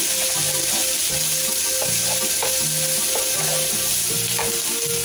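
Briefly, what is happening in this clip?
Peas, carrots, onion and garlic sizzling in hot oil in a frying pan while a wooden spatula stirs them.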